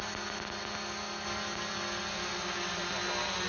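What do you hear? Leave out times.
DJI Mavic Pro quadcopter's propellers humming steadily in flight.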